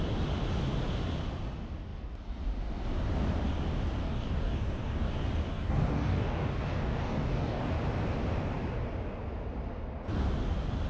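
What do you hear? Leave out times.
N700-series Shinkansen trains passing through stations at high speed: a loud, steady rush of air and wheels on rail.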